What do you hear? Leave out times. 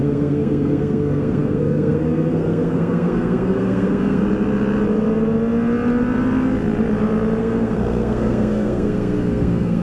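Kawasaki ZX-6R (636) inline-four engine running at low road speed, loud through its exhaust.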